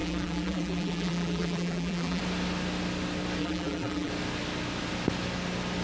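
Steady hiss with a low, even hum from a film transfer that has no soundtrack. A single sharp click comes about four and a half seconds in.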